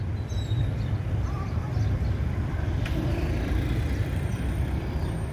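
Street background noise: a steady low rumble, with a single sharp click about two and a half seconds in and a few faint high chirps.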